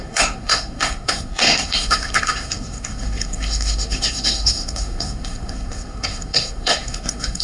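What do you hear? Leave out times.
Fingers spreading shaving lather over the face and neck.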